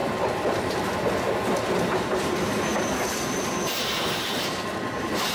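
Tosaden 600-series streetcar running along street track, heard from inside the car: a steady rumble of wheels on rail with the car's running noise. A thin high tone comes in briefly about halfway through, followed by a short high hiss.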